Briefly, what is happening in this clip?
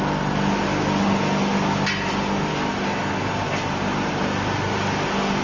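LogRipper-300 scragg mill running, its electric motor and rip saws giving a steady hum as a log feeds through the saw head.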